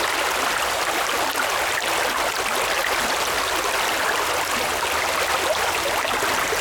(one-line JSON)
{"title": "中路坑溪, 桃米里 Puli Township - Brook", "date": "2016-04-21 10:39:00", "description": "stream sound, Brook\nZoom H6 XY", "latitude": "23.94", "longitude": "120.92", "altitude": "490", "timezone": "Asia/Taipei"}